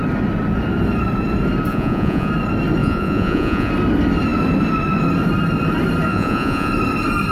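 Freight cars of a mixed freight train rolling past close by: a loud, steady rumble of steel wheels on the rails with a steady high-pitched squeal from the running gear.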